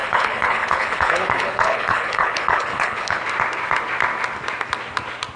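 A congregation applauding, with one nearby person's steady claps, about three a second, standing out above the rest. The applause fades away toward the end.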